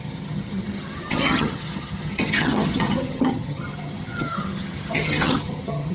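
A metal spoon stirs and scrapes long beans in coconut-milk sauce around a metal wok, in a handful of scraping strokes about a second apart. The sauce sizzles underneath in the hot pan just after the stove has been turned off.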